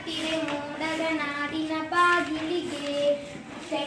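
A young girl singing solo without accompaniment, holding long notes that step from pitch to pitch.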